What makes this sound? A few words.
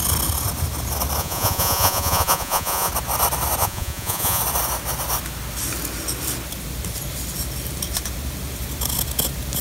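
pencil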